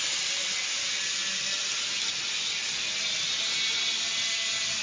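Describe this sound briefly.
N gauge model trains running on the track: a steady hissing whir of small motors and wheels on rail.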